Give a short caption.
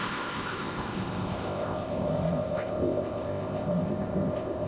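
Cabin noise inside a Z20500 double-deck electric commuter train on the move: steady running rumble with a faint electrical whine.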